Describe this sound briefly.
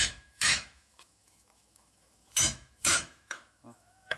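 A cleaver chopping fresh ginger on a plastic cutting board: a string of uneven, sharp knocks of the blade against the board, about ten in all.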